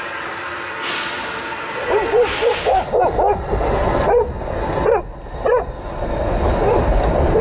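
Beyer-Garratt steam locomotive NG143 passing slowly, with a deep rumble and two short bursts of steam hiss. Over it comes a quick run of short high-pitched calls, loudest about three and a half to five and a half seconds in.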